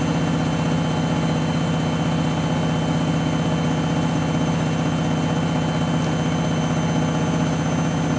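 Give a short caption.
Front-loading washing machine on a 1200 rpm final spin, its motor and drum giving a steady high whine over a low hum.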